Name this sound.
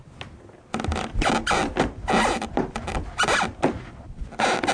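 floor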